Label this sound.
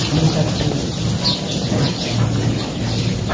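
bird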